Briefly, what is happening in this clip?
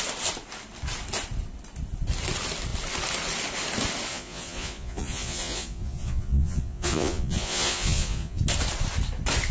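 Brown kraft packing paper crinkling and plastic wrap rustling as they are pulled about inside a cardboard box, in irregular handfuls.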